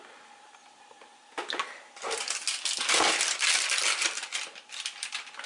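Thin clear plastic sheet from a roll of pie crust crinkling as it is peeled off and handled: a dense crackling that starts about one and a half seconds in, is loudest in the middle and thins out near the end.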